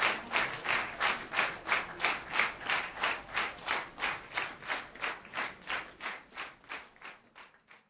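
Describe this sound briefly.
Live audience applauding with some cheering.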